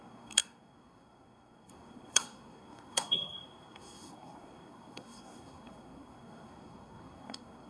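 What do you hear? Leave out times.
Sharp plastic clicks from a Sony WM-DD9 cassette player being handled as a battery goes in and its lid is snapped shut.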